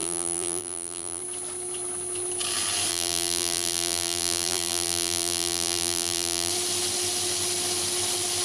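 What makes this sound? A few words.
lathe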